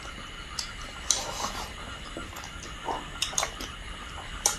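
Eating sounds: chewing and wet lip smacks, with a few short sharp mouth clicks spread through.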